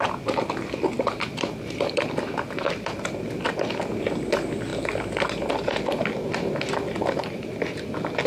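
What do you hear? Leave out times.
A hand squishing and kneading thick soap lather, with wet squelches and irregular crackling pops of foam.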